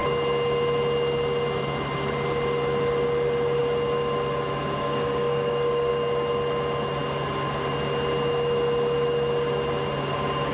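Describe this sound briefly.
Helicopter cabin noise in flight: a steady whine of the engines and transmission, several high steady tones over a constant hiss.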